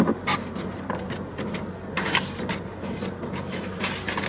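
Fork scraping and tapping in takeout food containers as rice is spooned from one container into another, with short clicks and scrapes scattered through.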